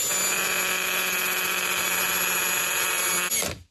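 Cordless drill running steadily, spinning the armature of a 1986 Honda Fourtrax 350 starter motor while a commutator cleaning stone is pressed against its burnt copper commutator bars to resurface them: a steady whine over a scraping noise. It stops suddenly about three and a half seconds in.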